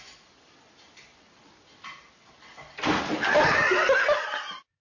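A person laughing loudly for just under two seconds, starting about three seconds in and cut off abruptly; before it, only a few faint knocks.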